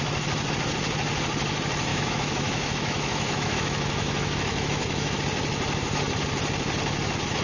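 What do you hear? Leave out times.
Band sawmill running steadily, its blade cutting lengthwise through a log, with the engine-like drone of its drive.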